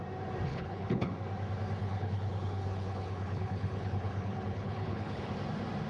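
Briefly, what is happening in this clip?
Komatsu PC750SE-7 excavator's diesel engine running steadily under load throughout.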